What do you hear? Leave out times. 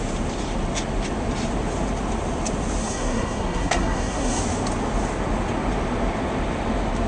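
Steady road and engine noise heard inside a moving car driving in city traffic.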